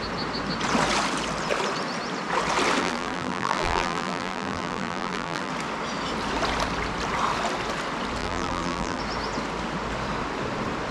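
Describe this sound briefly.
Steady rush of a shallow river flowing over its bed.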